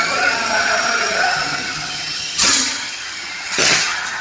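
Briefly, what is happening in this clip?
Blade BO-105 CB CX coaxial micro RC helicopter's electric rotor motors whining.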